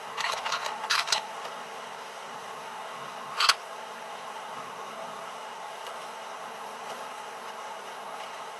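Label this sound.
scissors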